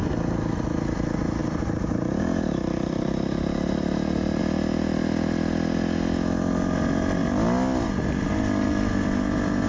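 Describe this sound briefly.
2020 Honda CRF250R dirt bike's single-cylinder four-stroke engine running under way as the bike is ridden. The engine note swings up and down with the throttle a few times.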